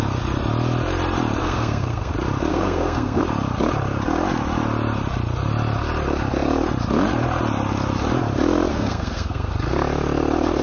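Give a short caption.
KTM 450 four-stroke single-cylinder dirt bike engine under way on a trail, its pitch rising and falling over and over as the throttle is opened and closed.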